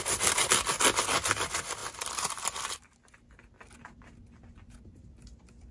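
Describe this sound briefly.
Baking paper crinkling and rustling as it is folded and wrapped tightly around a sandwich by hand. Softer handling sounds come first; the crinkling is loud.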